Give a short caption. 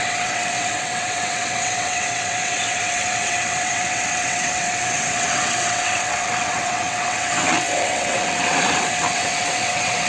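Small electric pressure washer running with a steady whine while its water jet hisses against an AC condenser's coil fins and metal base pan, cleaning the coil.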